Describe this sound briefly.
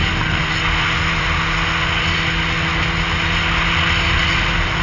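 Sport motorcycle engine running at a steady highway cruise, heard under loud wind noise rushing over the helmet-mounted microphone.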